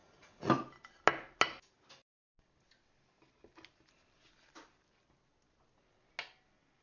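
Ceramic dishes knocking and clattering against the table and each other: three loud knocks about a half to one and a half seconds in, then quieter rustling as food is handled, and one more small knock near the end.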